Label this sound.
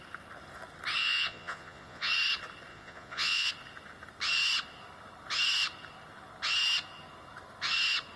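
barn owl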